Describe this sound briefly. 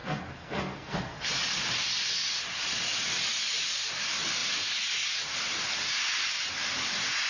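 Steam locomotive with steam hissing.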